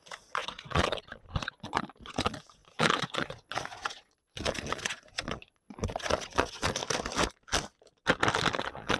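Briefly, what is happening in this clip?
Clear plastic wrapping crinkling and small plastic toy pieces clattering as they are handled, in irregular spells with a few short pauses.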